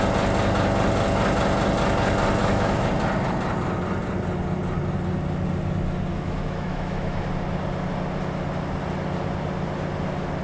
still recorded with the sennheiser me-66 and computer